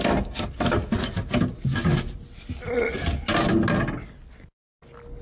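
A plywood board scraping and knocking against the metal underside of an RV slideout as it is worked into the gap and pulled back out: it is too big to fit in one piece. The handling noise stops about three and a half seconds in.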